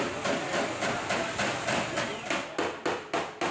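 Metal being hammered in a car body shop: an even run of sharp knocks, about three to four a second, growing crisper towards the end.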